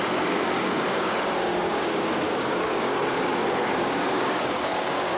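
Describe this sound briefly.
A pack of dirt-track stock cars running together at racing speed: a loud, steady, dense engine noise with no single engine standing out.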